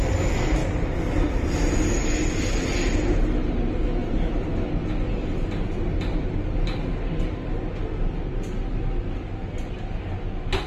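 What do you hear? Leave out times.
Interior running noise of an MTR Island Line Metro-Cammell M-Train in the tunnel.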